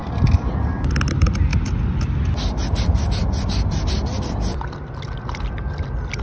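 Wooden spoon being worked by hand: a few sharp knife-on-wood clicks, then sandpaper rubbed back and forth along the carved handle in a quick rhythmic scratching of about five strokes a second. A steady low rumble lies under it.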